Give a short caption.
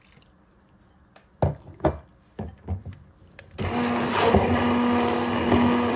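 A few knocks.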